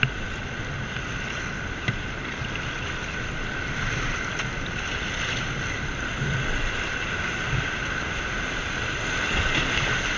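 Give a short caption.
Rushing river water around a whitewater kayak as it is paddled downstream, with paddle-blade splashes and occasional sharp knocks.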